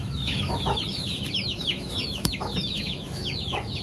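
Young birds peeping continuously: short, high, falling peeps, several a second. A single sharp click about two and a half seconds in.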